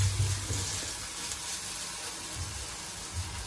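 Chana dal fritter batter shallow-frying in a little oil in a frying pan: a steady sizzling hiss as a second fritter is laid in.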